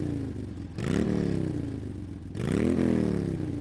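Motorcycle engine being revved. Twice, its pitch shoots up sharply with a loud rasp and then sinks back slowly, the two revs about a second and a half apart.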